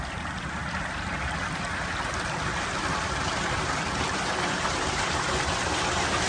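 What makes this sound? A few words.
running water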